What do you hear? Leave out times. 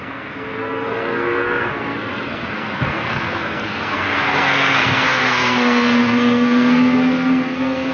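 Cars driving past at speed on a race track, one after another.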